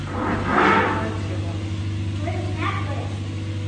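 A boat's motor running with a steady low hum, under short bursts of people's voices.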